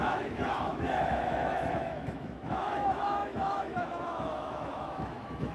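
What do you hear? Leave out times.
A large, loud crowd of football supporters chanting in unison to celebrate a league title.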